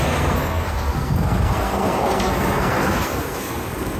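Wind rumbling on the microphone outdoors: a steady low rumble without distinct events.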